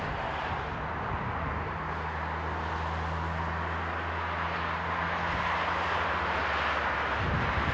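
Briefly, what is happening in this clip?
Boeing 777-300ER's GE90 jet engines on final approach and landing.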